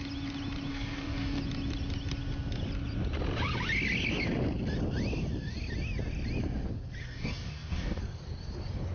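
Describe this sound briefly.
Redcat Kaiju RC truck's brushless electric motor running at speed over rough ground, with wind on the microphone.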